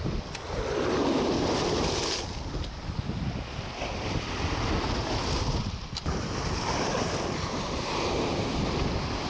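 Surf breaking and washing over a rocky coral shoreline, with wind buffeting the microphone. A wave crashes loudest about a second in, and another surges near the end.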